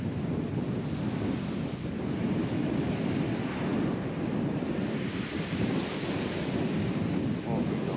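Wind buffeting the microphone over the steady wash of surf on a shingle beach, the surf's hiss rising for a couple of seconds past the middle.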